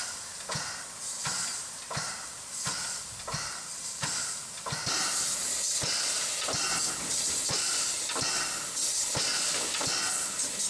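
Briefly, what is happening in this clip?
Standing DR class 65.10 steam tank locomotive with its steam-driven air pump working.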